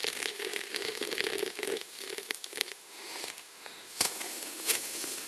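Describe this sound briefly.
Small camp stove heating water in a metal mug: a steady hiss with some sizzling.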